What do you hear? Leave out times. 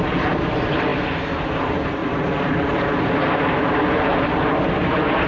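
Jet engines of a formation of BAE Hawk display jets flying past overhead: a continuous rushing jet noise whose tone sweeps as the aircraft pass.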